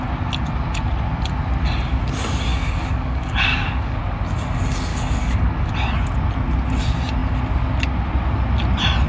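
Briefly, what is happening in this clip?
Eating sounds from cooked octopus: short wet slurps and mouth smacks, several of them spread apart, with small clicks, over a steady low background rumble.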